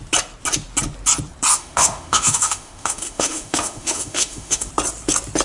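Spoon stirring and scraping in a stainless steel bowl, working flour into a soft kefir dough for dumplings, in quick irregular strokes about three a second.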